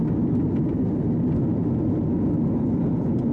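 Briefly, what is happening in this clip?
Steady cabin roar inside a Boeing 737 MAX 8 in flight, from its CFM LEAP-1B engines and the air rushing past the fuselage, heard from a window seat over the wing.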